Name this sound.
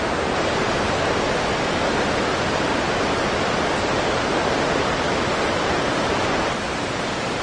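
river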